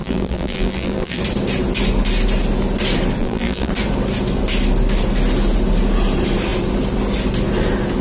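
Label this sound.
knitting needles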